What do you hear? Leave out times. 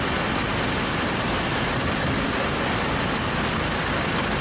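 Steady city street traffic noise: an even, continuous rumble of vehicles with no single vehicle or event standing out.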